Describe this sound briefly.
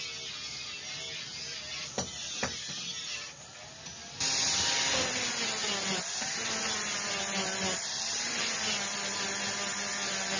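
A few hammer strikes on a steel bar over an anvil.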